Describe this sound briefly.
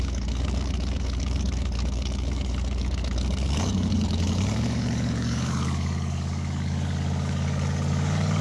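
Boat engine heard through its transom exhaust over rushing wake water: it idles low.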